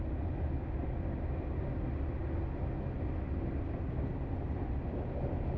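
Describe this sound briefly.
Keisei Skyliner express train running at speed, heard from inside the passenger car: a steady low rumble of wheels on rail and running noise.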